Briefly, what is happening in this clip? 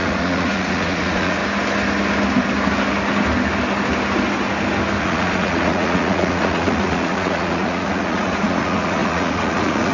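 Model railway trains running: a steady motor hum with the rolling noise of wheels on the track.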